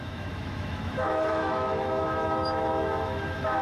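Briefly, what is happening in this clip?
Amtrak passenger train's locomotive horn sounding the grade-crossing signal, two long blasts, a short one and a final long one, while the stainless-steel passenger cars roll past. After the horn stops, the rear cars' wheels clack over rail joints in a steady run of clicks until the last car passes.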